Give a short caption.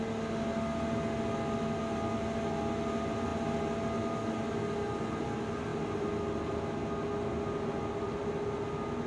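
Electro-hydraulic linear cable engine running.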